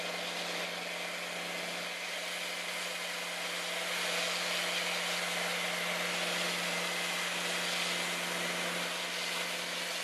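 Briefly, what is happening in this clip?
Two Massey Ferguson articulated four-wheel-drive tractors, a 5200 and a 4880 hitched in tandem, running their diesel engines under load as they pull a large moldboard plow. The sound is a loud, steady low drone.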